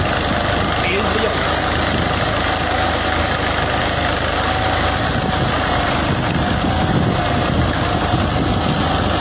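Fiat 480 tractor's three-cylinder diesel engine running steadily under load, pulling a tine cultivator with a spiked roller through tilled soil.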